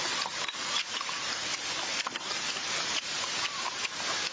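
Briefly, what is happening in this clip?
Steady, even hiss.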